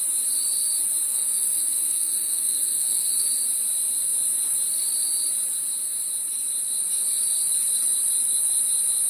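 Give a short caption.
Feeder crickets chirping.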